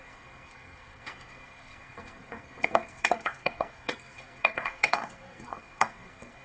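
Wooden spoon knocking and scraping against a pot lid and the rim of a pot while soaked basmati rice is tipped into the pot. There are several sharp knocks and clinks, some ringing briefly, from about two and a half seconds in to about five and a half seconds in.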